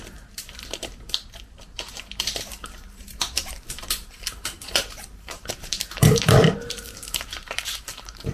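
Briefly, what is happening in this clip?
Food packaging being torn open and crinkled by hand, in irregular crackling bursts.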